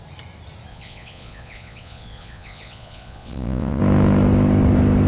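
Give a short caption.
Outdoor ambience with a steady high-pitched insect buzz.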